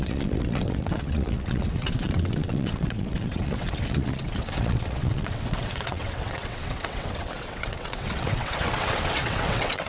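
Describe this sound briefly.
Wind buffeting the microphone, with scattered clinks and crackles of cooling lava blocks shifting and tumbling at the front of an advancing aa lava flow.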